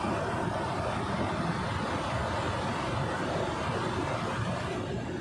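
Chitrakoot Falls on the Indravati River in heavy, muddy flow: a loud, steady rush of falling water, easing slightly near the end.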